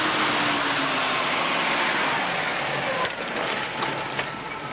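Jeep Renegade driving up at night, its engine and tyres making a steady rushing noise, with the engine note falling over the first couple of seconds. A couple of light knocks come in the last two seconds.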